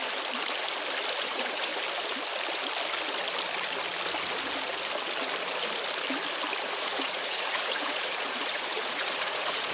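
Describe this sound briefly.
Running water: a steady, even rushing with no breaks.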